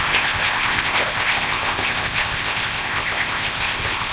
Soundscapes > Urban
water fountain city 01
Artificial fountain of an apartment building.
artificial, fountain, water